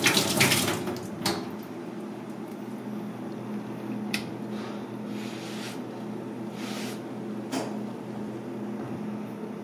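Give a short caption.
Tap water running from a faucet into a stainless steel sink and splashing over a turban shell rinsed under the stream.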